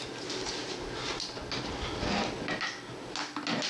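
Steel parts of a Uk vz. 59 machine gun clicking and clunking as the gun is handled and worked on a wooden table: a string of sharp metal clicks with a heavier knock about two seconds in.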